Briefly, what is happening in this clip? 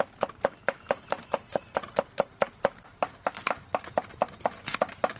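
Kitchen knife chopping on a thick round wooden chopping board.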